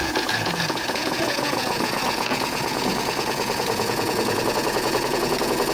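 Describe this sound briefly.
Jensen 20G model steam engine running.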